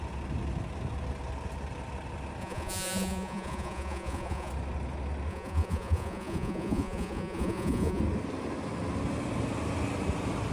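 City street traffic dominated by a heavy vehicle's engine running close by. About two and a half seconds in, its air brakes let out a short, sharp hiss.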